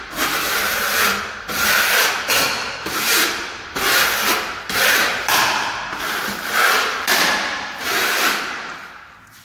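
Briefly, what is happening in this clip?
Hand spatula and trowel spreading and scraping thick decorative paint across a wall in a run of quick strokes, several close together.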